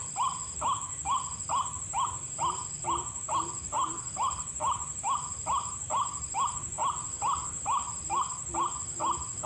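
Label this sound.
waterhen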